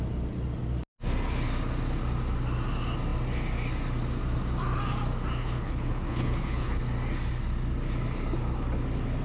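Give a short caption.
A sportfishing boat's engines running in a steady low drone heard on deck.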